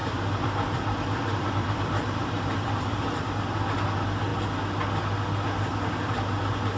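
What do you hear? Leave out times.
Miele Professional PT 7186 XL commercial tumble dryer running in its drying phase: the drum and heater blower motors give a steady low hum under the even rushing of rags tumbling in the drum.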